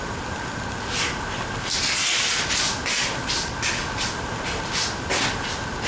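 Oil heating in a hot steel pan, giving short, irregular bursts of hissing crackle over a faint steady hum. The longest and loudest burst comes about one and a half seconds in.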